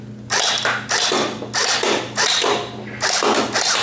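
Electric gel blaster pistol firing on full auto: three short bursts, each a quick string of sharp cracks, about a second apart.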